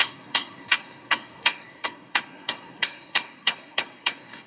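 Chipping hammer striking a 7018 stick-weld bead in quick, even blows, about three a second, with sharp metallic clicks, knocking off the thick slag.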